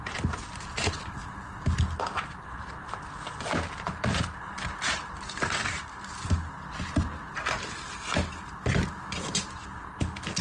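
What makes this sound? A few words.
cereal pouring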